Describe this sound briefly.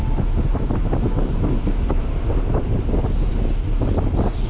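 Nissan 300ZX's V6 and the road and wind noise of the car driving along: a steady, heavy low rumble with irregular short knocks and buffets.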